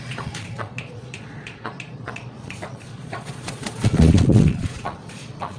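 Aseel rooster beating its wings in one short, loud flurry of rapid wingbeats about three and a half seconds in. Scattered light clicks are heard around it.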